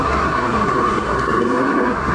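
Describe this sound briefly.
2004 KTM 250 SX single-cylinder two-stroke dirt bike engine under way on a ride.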